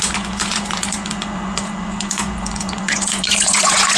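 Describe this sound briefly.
Plastic fish-shipping bags crinkling and crackling as they are handled over a stainless steel pot.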